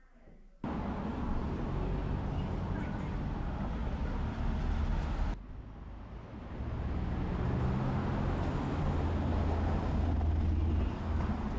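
Street traffic noise with a low engine hum. It cuts in suddenly about a second in and dips briefly near the middle before picking up again.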